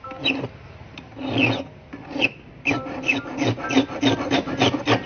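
Hand file rasping back and forth across a steel wire held on a wooden block, shaping a handmade fish hook. A few separate strokes at first, then quicker strokes at about three a second from about three seconds in.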